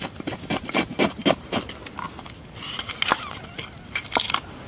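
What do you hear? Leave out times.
Large knife scaling a fish on a wooden chopping board: sharp knocks of the blade on the board, with a short ring, often in quick runs of two to four, and softer scraping of scales between them.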